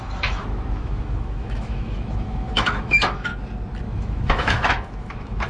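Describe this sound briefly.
Irregular metal clanks and knocks from hand work on a car-hauler trailer's decks, pins and chains, over a steady low rumble.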